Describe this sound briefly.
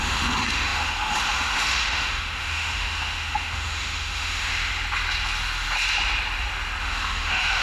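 Ice hockey play: skate blades scraping and carving across the ice.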